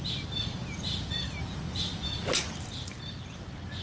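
Golf iron striking the ball off rough grass: one sharp crack of contact about two and a half seconds in. A bird chirps repeatedly in the background.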